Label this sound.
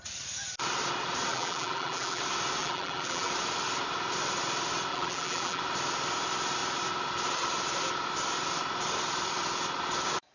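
spray gun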